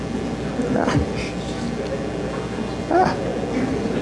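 Low room noise in a hall, with two short, faint voice-like sounds, one about a second in and one near the end.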